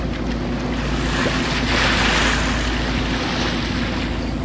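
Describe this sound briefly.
Choppy sea washing against the boat and wind buffeting the microphone.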